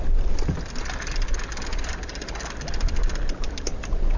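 Fishing reel being wound in, its mechanism clicking rapidly for about two seconds, over a steady low rumble of wind on the microphone.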